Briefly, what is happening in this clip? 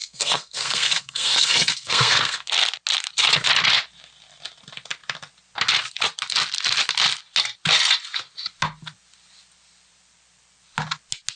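Plastic model-kit build sounds. For the first part there are crackly rustling and tearing sounds.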